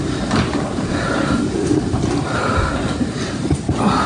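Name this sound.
breathing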